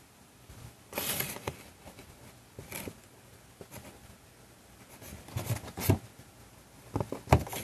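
Handling noise from a cardboard toy box: scattered short rubs, scrapes and knocks of hands on the packaging, the loudest a knock near the end.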